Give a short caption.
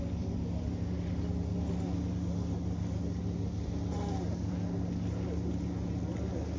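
Kawasaki X2 stand-up jet ski's two-stroke engine revving up and down over and over in the distance as it is thrown through freestyle tricks. Under it runs a steady low drone from a nearby idling engine.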